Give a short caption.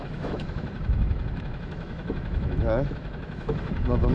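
Wind buffeting the microphone: a steady low rumble.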